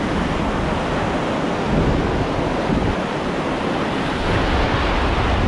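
Whitewater of a river rapid rushing steadily and loudly, with wind buffeting the microphone, heavier from about one and a half seconds in.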